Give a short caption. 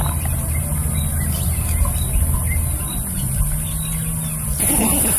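Outdoor ambience with low hooting calls in the background.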